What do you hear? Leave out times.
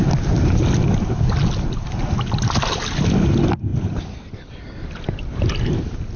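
Stream water splashing and sloshing as a hooked trout is scooped into a landing net in shallow water, with wind rumbling on the microphone.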